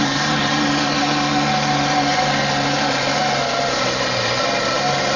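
Case IH 7210 pulling tractor's turbocharged diesel engine running flat out under the load of the weight sled, loud and steady, with a thin high whine above it.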